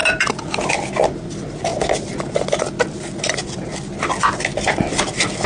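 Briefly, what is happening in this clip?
A small plastic twist-action garlic mill being turned back and forth by hand, its teeth crushing garlic cloves with a run of irregular crunching clicks and crackles.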